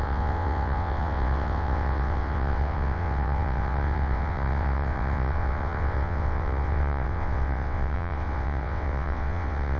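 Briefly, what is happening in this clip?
Heavy diesel semi-truck engine idling steadily, a low even pulsing throb.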